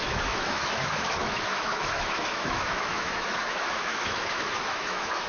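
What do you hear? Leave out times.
Small underground creek running over rocks in a cave passage, a steady rush of water. A few brief knocks sound over it.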